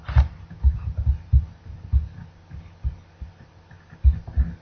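Irregular low, muffled thumps, a few a second, weaker through the middle and louder again near the end, over a faint steady hum.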